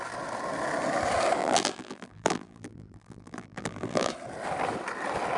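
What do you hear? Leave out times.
Skateboard wheels rolling on asphalt, the rolling noise growing louder as the board comes closer.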